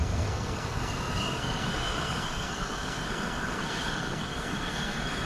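Jet airliner engines running up after starting, a loud rushing sound with a high whine that rises a little and then holds steady. A low thud comes right at the start.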